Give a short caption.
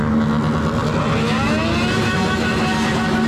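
Motorcycle engines running over a steady hum, revving up several times with the pitch rising in sweeps.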